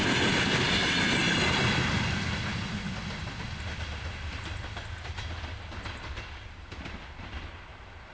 Train Passing By Medium Speed R to L Night Amb Fireworks Children
Multiple takes of a train passing by.
Field-Recording, Locomotive, Railway, Stereo, Train